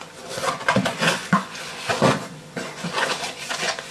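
Packaging rustling and crinkling as tobacco products are taken out of a parcel, with a few sharp clicks and knocks from handling, coming in irregular bursts.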